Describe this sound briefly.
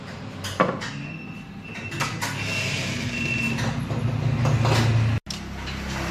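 Small clicks and knocks from a plastic power-strip housing and wires being handled on a wooden bench.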